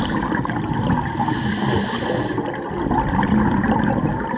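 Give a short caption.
Scuba diver breathing through a regulator, heard underwater.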